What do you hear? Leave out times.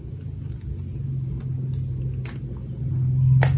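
Handling noise as hands grip and turn over a tablet: a low rumble that grows louder.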